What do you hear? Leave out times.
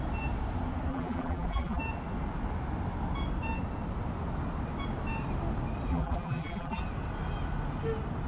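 City street ambience.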